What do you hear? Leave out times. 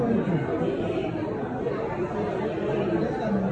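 Many people talking at once: continuous, overlapping crowd chatter with no single voice standing out.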